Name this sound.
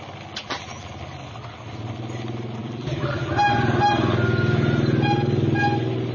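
engine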